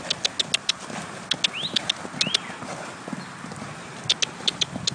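Horse cantering loose on soft dirt, with three quick runs of sharp clicks and two short rising chirps about two seconds in.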